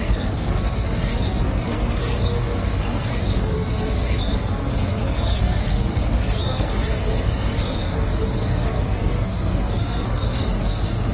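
Insects calling: one steady high-pitched drone, with a second insect's pulsed call repeating a little more than once a second that runs together into a continuous high buzz a little past halfway, over a low background rumble.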